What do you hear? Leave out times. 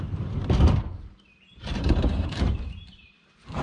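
IBC tote's steel cage and base scraping and grinding over concrete blocks and dirt as it is shoved into place, in four bouts of pushing with short pauses between.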